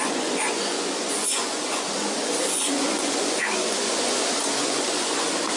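A man getting up after a set of push-ups: a few short scuffs and puffs of breath, and several light clicks, over a faint steady hiss.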